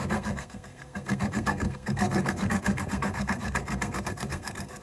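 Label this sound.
hand saw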